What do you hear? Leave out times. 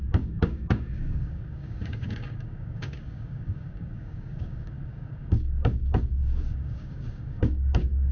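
Small nails being hammered into a thin fibreboard panel on a chipboard drawer box.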